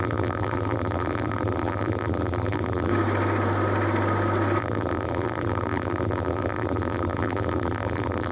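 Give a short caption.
Metal lathe running steadily with a strong low hum while turning a model engine flywheel.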